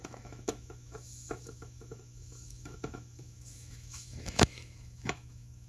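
Light clicks and taps of hands working a B&K Model 600 tube tester, with one sharp click about four and a half seconds in, over a steady low hum.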